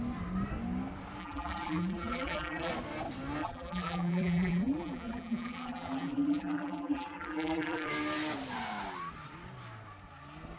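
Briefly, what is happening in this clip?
Two drift cars' engines revving hard, their notes swooping up and down again and again as the drivers work the throttle through the slides. Tyres hiss and squeal as they skid.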